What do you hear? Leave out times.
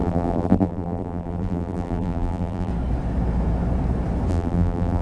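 Running sound of a JR West 221 series electric train at speed: a steady rumble of wheels on rail under a low hum from its drive, with a few clicks over rail joints.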